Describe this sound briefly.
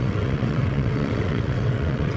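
Steady din of road traffic and vehicle engines.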